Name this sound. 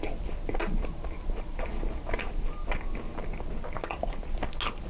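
chewing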